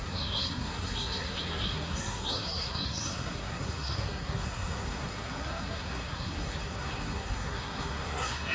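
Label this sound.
rooster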